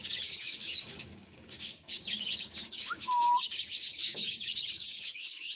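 A flock of small caged birds chirping continuously, a dense high-pitched chatter with a brief lull about one and a half seconds in. One clear short whistle stands out about three seconds in.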